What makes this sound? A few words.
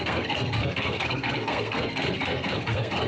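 boat engine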